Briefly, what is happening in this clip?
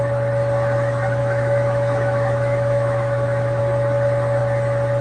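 A steady low electrical hum with a thin, unchanging higher tone above it, holding at an even level with no other events.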